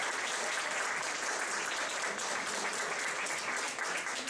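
Audience applauding, a roomful of hands clapping at a steady level.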